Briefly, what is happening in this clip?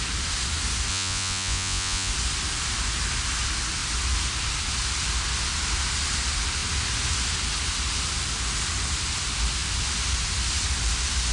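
Water rushing and churning along the hull of a car ferry under way, with wind blowing on the microphone: a loud, steady rush over a deep rumble.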